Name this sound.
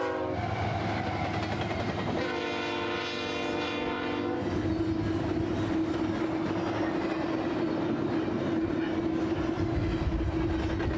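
freight train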